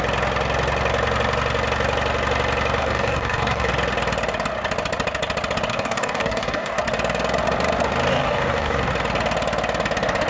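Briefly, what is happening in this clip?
Case VAC tractor's four-cylinder gasoline engine running steadily while the tractor is driven slowly, its speed rising and falling slightly a few times.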